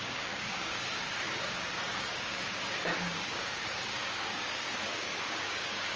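Steady soft sizzling hiss of pancake batter cooking in a nonstick frying pan, still setting before it bubbles and is ready to flip. A brief click about halfway through.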